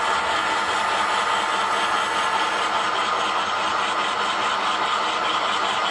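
HO scale model of Southern Pacific diesel locomotive 8100 running slowly on Kato Unitrack, its DCC sound decoder playing a steady diesel engine sound.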